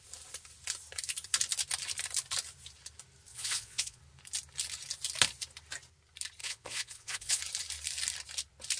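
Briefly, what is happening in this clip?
A sticky lint roller is rolled back and forth over a fabric pouch, making a rhythmic crackling peel.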